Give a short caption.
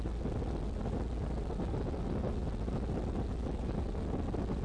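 Cabin sound of an Airbus A320-family jet's engines at takeoff power during the takeoff roll, with a heavy rumble from the runway.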